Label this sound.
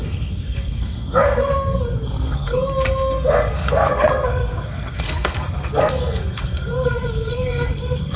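animal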